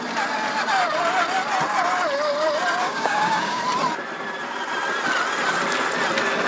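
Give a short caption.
Scale RC crawler's electric motor and geared drivetrain whining as it drives over a wet rocky trail, the pitch rising and falling with the throttle. The sound changes abruptly several times.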